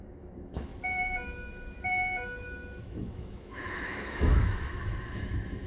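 Train door chime on a Keikyu 1000-series car sounding twice, each a two-note falling ding-dong, followed by a rush of air and a low thump as the doors close before departure.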